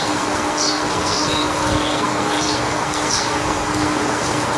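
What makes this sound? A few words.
background noise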